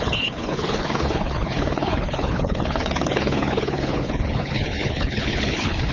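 Helicopter running with a steady low drone and rotor noise.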